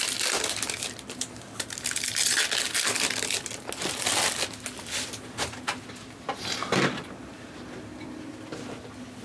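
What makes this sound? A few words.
card pack wrapper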